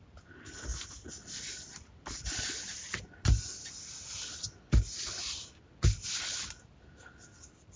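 Paper and card rustling and sliding against each other in several short strokes, with three light knocks about halfway through, as paper pieces are handled and fitted together.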